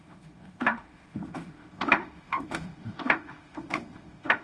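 Harbor Freight Badland 3-ton off-road floor jack being pumped by its handle to lift a trailer: a short click with each stroke, a little under two a second.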